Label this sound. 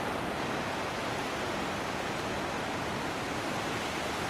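surf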